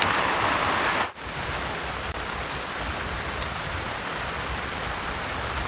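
Steady rain falling on a tarp shelter, an even hiss and patter. A little over a second in the sound cuts off abruptly and gives way to a quieter, duller rain hiss.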